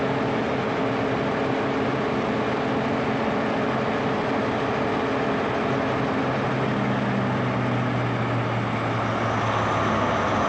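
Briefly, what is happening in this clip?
Diesel engine of a class 43 HST power car idling at the platform, a steady deep hum with a constant low drone.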